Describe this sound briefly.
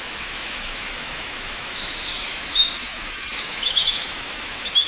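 Small songbirds chirping and trilling over and over, over a steady outdoor background hiss.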